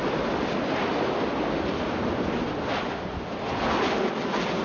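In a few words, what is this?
jet aircraft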